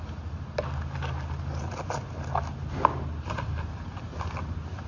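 Hands handling a cloth around a motorcycle engine: rustling with scattered light clicks and knocks, one sharper click about two and a half seconds in, over a steady low hum.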